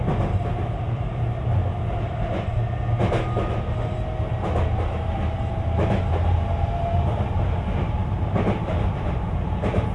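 Sotetsu 20000 series electric train running at speed, heard inside the carriage: a low rumble of wheels on rail with irregular clacks over rail joints. A faint whine from its Hitachi SiC-VVVF traction drive rises a little in pitch about midway.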